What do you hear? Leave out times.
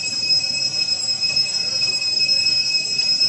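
Insects droning steadily at one high, unwavering pitch, with faint rustling beneath.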